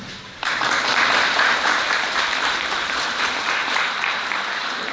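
Audience applauding: the clapping starts suddenly about half a second in and slowly dies away near the end.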